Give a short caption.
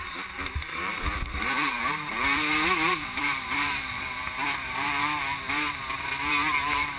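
Vintage 125 cc two-stroke motocross bike engine at racing speed, its pitch rising and falling again and again as the throttle opens and closes through the corners and straights. Heard from the rider's helmet-mounted camera.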